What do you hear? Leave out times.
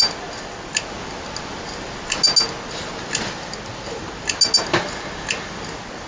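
WD My Passport hard drive squeaking.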